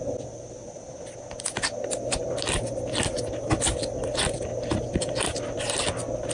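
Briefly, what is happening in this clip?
Glossy slime being squeezed, kneaded and pressed out of a silicone mould by hand, giving a quick, uneven run of sharp wet clicks and pops.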